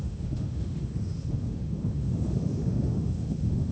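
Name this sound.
bird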